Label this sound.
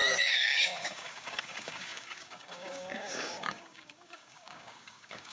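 pig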